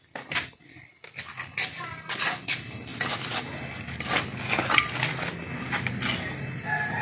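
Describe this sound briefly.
Soil being scooped and poured into a plastic polybag.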